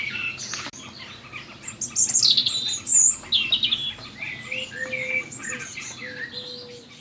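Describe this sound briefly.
Small birds chirping and singing.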